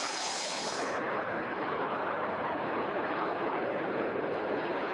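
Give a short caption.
Eurofighter Typhoon's twin Eurojet EJ200 turbofans running, a steady jet whine and hiss that changes abruptly a few times.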